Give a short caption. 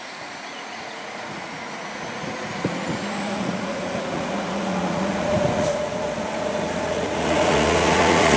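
London Midland Class 172 Turbostar diesel multiple unit passing along the platform, its underfloor diesel engines and transmission giving a droning note that rises in pitch as the train gathers speed, over the rumble of the wheels.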